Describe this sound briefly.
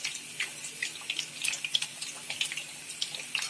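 Egg-dipped bread frying in hot oil in a pan: a steady crackle of small pops and sizzling.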